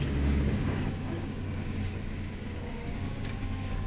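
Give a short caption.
Mercedes-Benz Citaro city bus's rear-mounted diesel engine running loudly, its pitch rising and falling.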